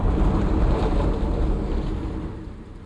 roder, church, bells
The sound of the noon church bells recorded from across the street on a windy late summer day. Some cars passing by on the stoney road.
Roder, Kirche, Glocken
Das Geräusch von der Mittagsglocke der Kirche, aufgenommen von der Straße gegenüber an einem windigen, spätsommerlichen Tag. Einige Autos fahren auf der steinigen Straße vorbei.
Roder, église, cloches
Le son du carillon de midi à l’église enregistré depuis l’autre côté de la rue, un jour venteux à la fin de l’été Dans le fond, on entend des voitures roulant sur la route en pierre.
Luxembourg, 17 September 2011